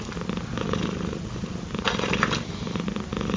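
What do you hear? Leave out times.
Domestic cat purring softly and steadily.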